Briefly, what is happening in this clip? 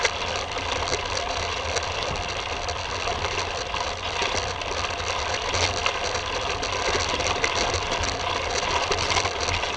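Titus FTM mountain bike rolling over a rough forest trail: a steady clatter of chain, frame and hub rattling and clicking with every bump, picked up through the handlebar-mounted camera.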